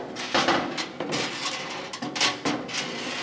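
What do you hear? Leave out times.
A clear plastic shelf panel knocking and clattering against a metal cabinet frame as it is set down and shifted into place.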